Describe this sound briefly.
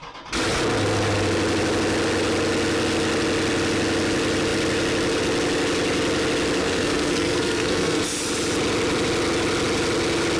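Dodge Charger Scat Pack's 392 HEMI V8, with a CORSA Extreme exhaust and catless Stainless Works mid-pipes, cold-started after sitting about a week.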